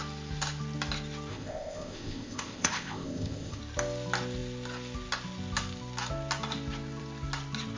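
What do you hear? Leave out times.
Beef and onion sizzling in a nonstick frying pan as a spatula stirs and tosses them, with irregular sharp clicks and scrapes of the spatula against the pan. A quiet tune of held notes plays underneath.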